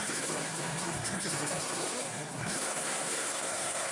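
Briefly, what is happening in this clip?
Suzuki Satria 125cc two-stroke drag bike running through an aftermarket expansion-chamber exhaust.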